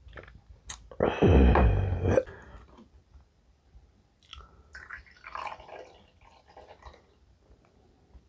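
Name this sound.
pouring liquid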